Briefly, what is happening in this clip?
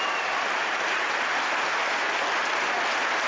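A large theatre audience applauding.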